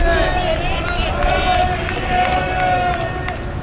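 Ballpark ambience: faint, distant voices and chatter from spectators in the stands, with no loud event.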